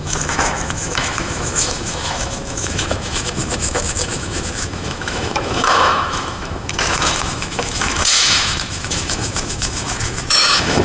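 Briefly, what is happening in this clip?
Toothbrush scrubbing the pistons of a motorcycle brake caliper: faint, quick rubbing strokes.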